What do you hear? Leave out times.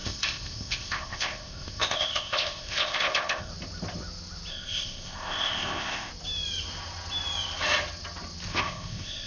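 Aluminium extension ladders being handled and shifted through wooden framing: scattered sharp metallic clanks, knocks and rattles.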